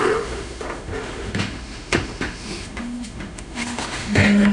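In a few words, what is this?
handling noise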